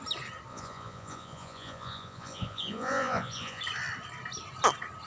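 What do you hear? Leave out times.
Crows cawing repeatedly in the background over a steady high drone.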